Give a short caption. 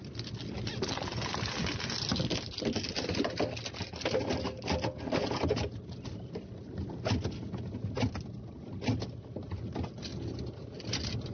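Yamaha 15 outboard motor running steadily at trolling speed, with water washing against the small fibreglass hull.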